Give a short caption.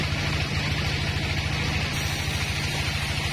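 Sawmill band saw running steadily: a low machine drone with rapid even pulsing underneath and a hiss above it.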